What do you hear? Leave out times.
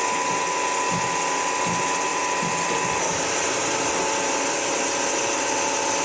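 Miyano BND-34S CNC turning center running a program.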